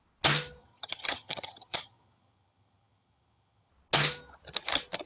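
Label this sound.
air rifle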